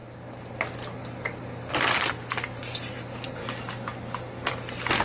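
Light scattered clicks and a short rustle about one and a half seconds in, as things are handled on and around a table.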